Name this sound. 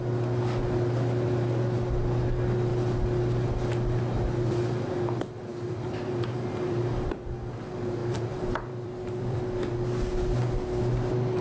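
machine hum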